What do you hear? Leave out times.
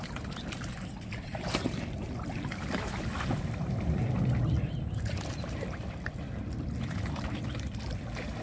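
Water splashing and trickling as mute swans and cygnets dabble and feed with their bills in shallow water, a continuous run of small splashes and drips.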